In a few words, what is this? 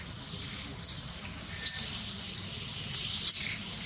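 bird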